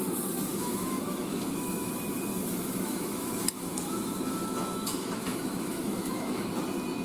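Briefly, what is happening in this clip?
Steady rumbling hum from a built-in yakiniku table grill's burner and smoke-extraction unit, with a couple of light metallic clicks from tongs on the grill.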